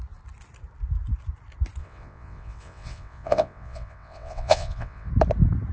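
Rustling and handling noise while picking through low forest undergrowth of moss and berry plants, with low rumbling on the microphone that thickens near the end. Three sharp clicks come about three, four and five seconds in.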